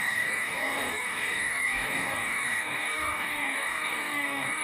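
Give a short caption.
Triumph Daytona 675's three-cylinder engine at speed on track, its note rising and falling several times, with quick step changes as it shifts gear and long falls as the revs drop. Steady wind rush underneath.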